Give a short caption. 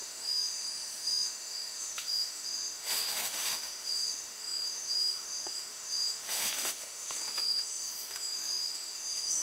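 Nocturnal rainforest insects chirping in a steady chorus: several high-pitched callers repeat evenly spaced chirps at different pitches.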